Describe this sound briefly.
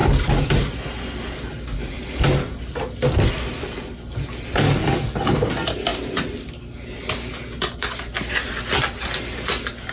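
Irregular knocks and clicks of handling as a beef joint is tied with butcher's twine on a metal baking tray.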